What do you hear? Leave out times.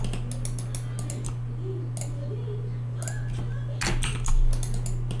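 Computer keyboard and mouse clicking irregularly as a 3D modeller works, over a steady low electrical hum.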